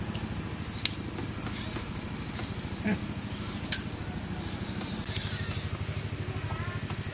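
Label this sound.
bamboo poles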